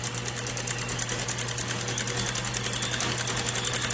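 KitchenAid stand mixer running steadily, its wire whip beating heavy cream that is thickening toward peaks. A steady motor hum with a fast, even rattle.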